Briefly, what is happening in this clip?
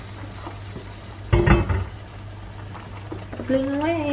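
Kimchi jjigae bubbling at a simmer in an enamelled cast-iron pot.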